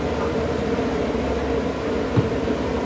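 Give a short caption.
A steady, even drone with a constant low hum, like running machinery.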